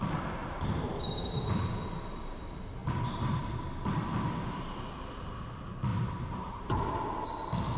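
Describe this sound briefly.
Racquetball bouncing on a hardwood floor and being struck, sharp knocks echoing off the walls of the enclosed court, with brief high squeaks of sneakers on the floor.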